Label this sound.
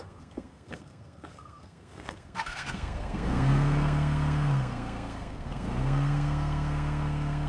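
motorcycle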